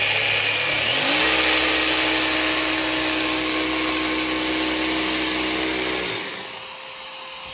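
Festool Carvex cordless jigsaw cutting laminated board. It starts at the low speed of its auto mode, and about a second in its pitch rises as the blade bites and the motor spins up to full cutting speed. The saw stops about six seconds in, leaving the attached dust extractor running on.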